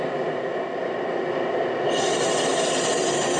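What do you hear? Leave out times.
Freight train running: a steady rumble with a locomotive's engine drone.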